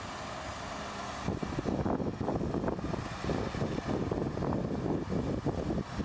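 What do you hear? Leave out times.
CAT Challenger RG655D Rogator self-propelled sprayer's diesel engine running steadily as the machine drives past spraying.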